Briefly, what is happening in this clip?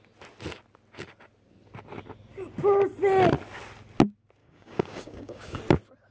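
Rustling and scattered knocks from movement and phone handling. Faint voice sounds are heard.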